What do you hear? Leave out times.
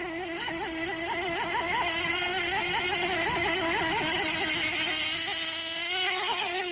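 Small .28 glow engine of an RC outrigger model boat running at speed with a high buzzing note.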